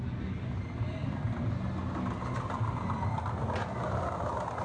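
Skateboard wheels rolling over a tiled walkway, the rolling noise growing louder as the board comes closer, with a single sharp click about four seconds in. A low steady hum runs underneath.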